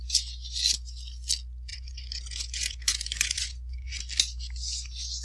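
A man chewing a piece of pecan: faint, irregular crisp crunching.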